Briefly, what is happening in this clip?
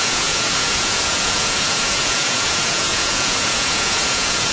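Steady, loud hiss like static, unchanging throughout, with a faint steady high tone underneath; no footfalls, thuds or voices stand out.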